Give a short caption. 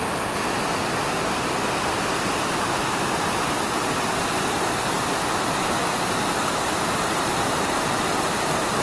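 Upper Multnomah Falls: Multnomah Creek pouring over a rock ledge as a steady, unbroken rush of falling water.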